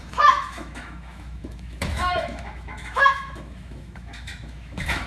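Children's voices in short, loud shouts, about four in the space of six seconds, like the "Hut!" kiai of a martial-arts drill. A sharp knock comes right at the start.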